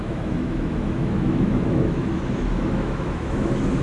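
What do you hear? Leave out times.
Steady city road traffic, a low continuous rumble of cars that swells a little now and then.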